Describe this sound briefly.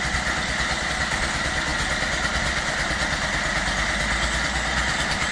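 Small engine of a wooden river ferry running steadily as the boat motors across the water.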